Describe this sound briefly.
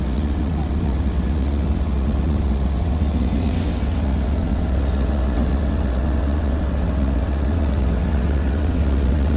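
Excavator's diesel engine running steadily with a deep hum, its pitch shifting a little as it holds a precast concrete segment on slings.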